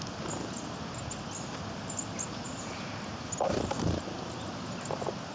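Knocks and taps on a wooden feeding board while a Eurasian nuthatch pecks at seed and a grey squirrel comes onto the board. The loudest is a sharp knock about three and a half seconds in, followed by duller thuds, with a few lighter taps later. Short high bird notes sound throughout over a steady outdoor hiss.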